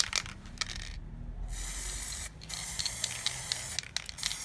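Aerosol can of chrome spray paint spraying, hissing in about four bursts of a second or so with short breaks between them.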